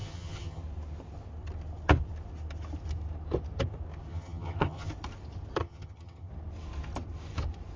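Plastic dashboard trim panel being handled and pried at by hand: scattered clicks and knocks of the panel against its clips and the surrounding dash, the loudest about one and a half seconds in, over a steady low hum.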